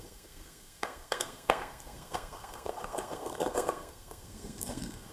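Light clicks and scratching of a small screwdriver and hand tools on a workbench, with the screwdriver worked into a screw hidden under a 3.5-inch hard drive's label. There are a few separate clicks between a half and one and a half seconds in and faint scraping after that.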